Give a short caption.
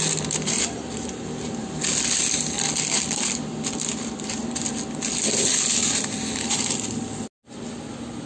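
Plastic laundry-detergent sachets crinkling and rustling as they are handled and set into a plastic basket tray.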